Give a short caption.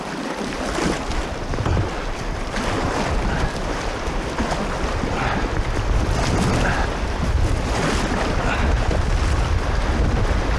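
Fast, shallow river water rushing and splashing around a moving canoe.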